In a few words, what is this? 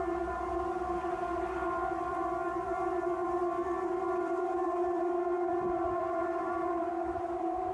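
sky sound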